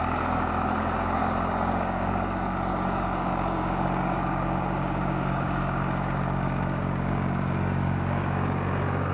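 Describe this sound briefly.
Zetor 3340 tractor's diesel engine running steadily under load, with the rattle of the Grimme potato harvester it pulls.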